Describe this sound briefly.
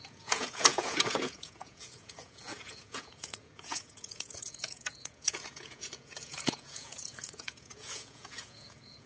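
Chickens clucking.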